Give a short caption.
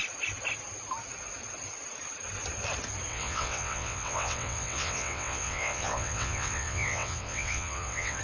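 Tropical forest ambience: a steady high-pitched insect drone with scattered bird chirps and short runs of quick pulsed notes.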